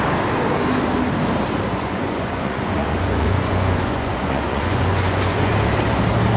Rue de Béarn, Paris, France - AMB PARIS EVENING RUE DE BÉARN UNDER PORCH MS SCHOEPS MATRICED
This is a recording of the Rue de Béarn during evening under a porch which surrounded the famous 'Place des Vosges' located in the 3th district in Paris. I used Schoeps MS microphones (CMC5 - MK4 - MK8)
Île-de-France, France métropolitaine, France, 22 February 2022, 19:16